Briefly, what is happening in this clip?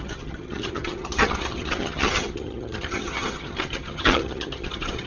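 Wrapping paper rustling and crinkling as presents are unwrapped.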